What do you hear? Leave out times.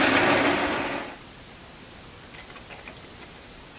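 Belt-driven metal lathe running, drilling into a metal part with a bit in the tailstock chuck.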